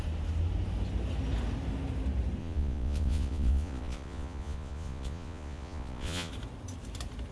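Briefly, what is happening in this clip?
Low steady rumble of street traffic, with a few sharp clicks of metal tongs against the wire rack of a bungeoppang stall.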